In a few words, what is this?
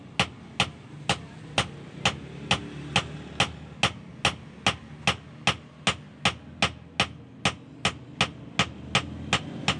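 hammer on anvil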